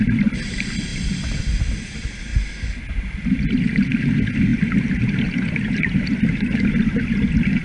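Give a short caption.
Scuba diver breathing through a regulator underwater.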